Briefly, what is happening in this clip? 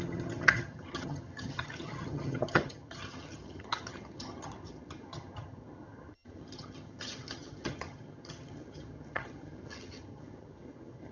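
Hand mixing marinated chicken wings with egg and starch in a stainless steel bowl.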